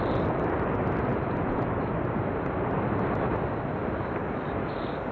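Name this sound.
explosion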